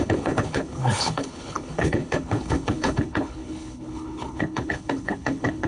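Socket ratchet wrench clicking in three quick runs of evenly spaced metallic clicks, worked against the inner primary of a 1976 Harley-Davidson shovelhead.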